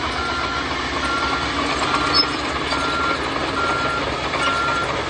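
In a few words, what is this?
reversing alarm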